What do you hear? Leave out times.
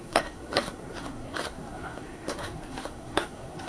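Raw carrot being bitten and chewed.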